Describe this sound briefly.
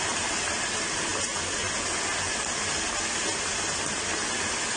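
Steady low hiss of masala vegetable broth boiling in an aluminium pot over a high gas flame.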